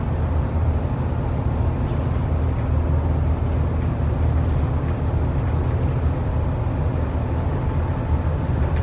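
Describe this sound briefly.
Volvo B7TL double-decker bus's engine running steadily under way, heard from inside the lower deck over tyre and road noise.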